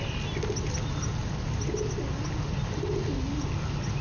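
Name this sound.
pigeon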